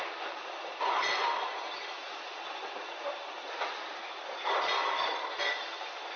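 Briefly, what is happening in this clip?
Beer bottle filling machine running.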